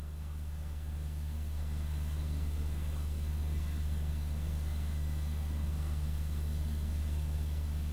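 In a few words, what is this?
hum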